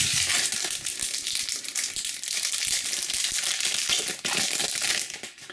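Foil trading card pack being torn open and crinkled by hand: a dense crackling with sharp clicks that dies away about four and a half seconds in.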